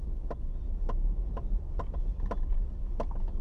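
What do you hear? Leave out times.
Car driving slowly over a rutted dirt road, heard from inside the cabin: a steady low rumble of engine and tyres, with many irregular clicks and knocks as the car jolts over the bumps.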